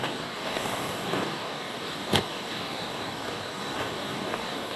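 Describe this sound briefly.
Steady rush of a fast-flowing river, with rustling and handling of tent fabric and a few short sharp clicks and knocks.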